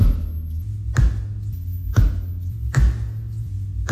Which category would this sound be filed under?
Sound effects > Natural elements and explosions